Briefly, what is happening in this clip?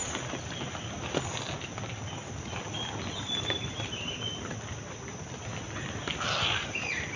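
Footsteps walking along a muddy, rocky dirt road. A steady high-pitched hum runs underneath.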